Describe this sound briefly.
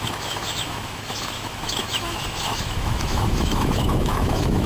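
Hooves of loose Oldenburg horses beating irregularly on the dirt arena footing as they trot and canter.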